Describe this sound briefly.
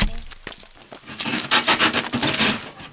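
Split firewood being handled and stacked: sharp wooden knocks.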